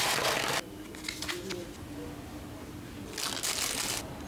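Unboxing rustle: a cardboard tray sliding out of its sleeve at the start, a few faint clicks, then a small plastic bag crinkling in the hands about three and a half seconds in.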